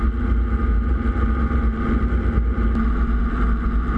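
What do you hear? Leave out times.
Robinson R22 helicopter heard from an outboard-mounted camera: its piston engine and rotors make a steady, loud drone with a fixed hum. A heavy low rumble of wind buffets the microphone in the rotor downwash.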